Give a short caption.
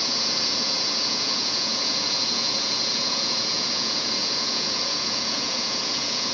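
Hard drive spindle motor spinning its platter at speed, giving a steady high-pitched whine over a light hiss.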